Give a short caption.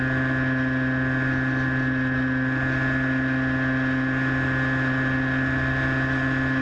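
Skywalker 1680 FPV plane's electric motor and propeller, heard from on board, whining steadily.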